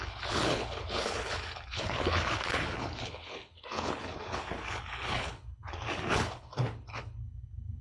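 Plastic packaging crinkling and crunching as it is torn and pulled off a new knife and its sheath, in irregular bursts with short pauses.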